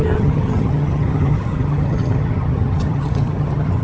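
Steady low rumble of road traffic, with no single event standing out.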